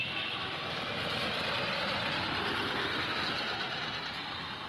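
Engine noise of a passing motor vehicle, a rushing rumble that swells to its loudest a little past halfway and then fades.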